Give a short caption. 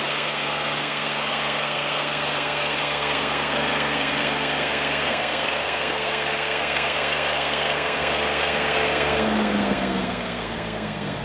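Small three-cylinder diesel engine of a Scammer 300 ground power unit running steadily.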